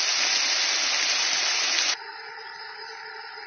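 Diced chicken breast sizzling in hot vegetable oil in a frying pan: a steady hiss. About one and a half seconds in it drops abruptly to a much fainter hiss.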